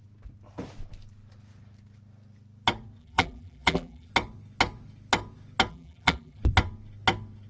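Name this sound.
mallet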